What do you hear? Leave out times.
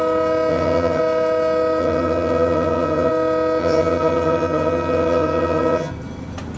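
GE 70-tonner diesel locomotive's air horn: a short blast.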